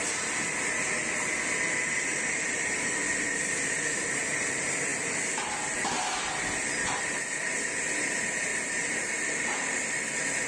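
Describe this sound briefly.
Steady machine drone and hiss of a CNC angle-steel punching and cutting line's hydraulic power unit and oil-cooler fan running, with a few brief knocks.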